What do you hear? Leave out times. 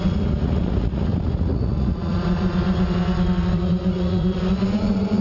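Quadcopter's four electric motors and propellers whining steadily, heard through the onboard action camera's microphone.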